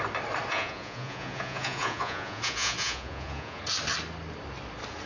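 Several short hissing bursts from an aerosol can of WD-40-type penetrating spray, aimed at a seized suspension strut bolt to free it, with light metallic clicks and taps in between.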